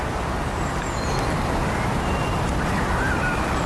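Breath blown steadily onto a smouldering ember in a King Alfred's cake fungus (Daldinia concentrica), a low rushing noise, as the fungus glows like a coal. A bird calls faintly.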